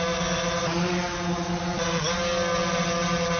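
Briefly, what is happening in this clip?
Steady hum of a multirotor drone's propeller motors, one constant pitch with small wavers.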